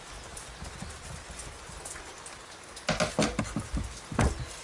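A quick run of sharp metal knocks and clicks about three seconds in, then a single louder knock a moment later: a motorcycle generator cover and tools being handled on a workbench.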